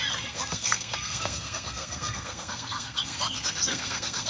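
A Rottweiler panting in a quick, even rhythm.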